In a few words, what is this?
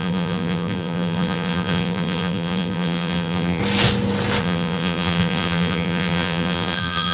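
telephone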